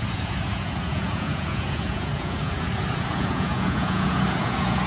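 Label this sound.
vehicle engine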